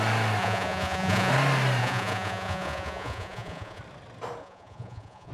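Toyota Corolla's four-cylinder VVT-i petrol engine revved in two blips, the pitch rising and falling, then settling back to a steady idle. A short click about four and a half seconds in.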